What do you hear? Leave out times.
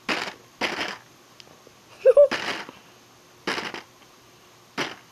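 A series of short rustling, rattling bursts, about seven in all, from handling the candy and its packaging as Whoppers are laid out one by one.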